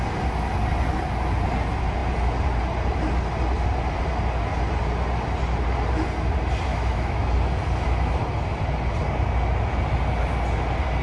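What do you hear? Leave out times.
MARTA rapid-transit train running along the track with a steady, loud rumble.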